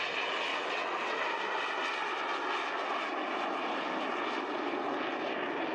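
Aero L-29 Delfín jet trainer flying past low: a steady, loud jet engine noise with faint whining tones running through it.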